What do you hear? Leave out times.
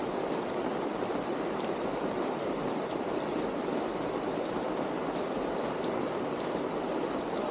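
Steady rain: an even rushing hiss with a fine patter of drops.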